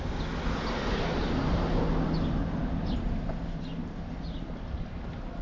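A minibus passing close by and driving away down the street. Its engine hum and tyre noise swell about one and a half seconds in, then ease off.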